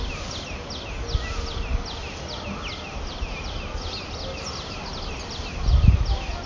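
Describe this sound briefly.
Outdoor field ambience.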